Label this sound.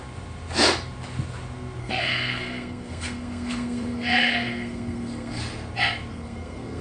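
breathing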